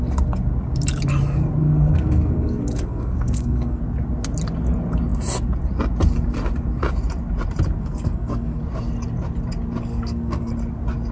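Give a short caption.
Close-up chewing and biting of orange chicken, with many short wet mouth clicks and now and then chopsticks scraping the foam takeout tray, over a low steady hum.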